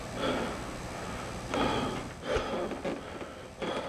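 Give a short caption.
A man breathing heavily.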